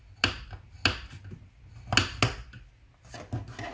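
Scoring stylus and cardstock strip on a Simply Score scoring board: several sharp, irregularly spaced clicks and taps as the strip is scored and handled.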